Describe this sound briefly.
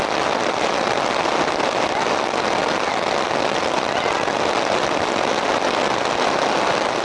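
Heavy rain falling in a steady, loud hiss.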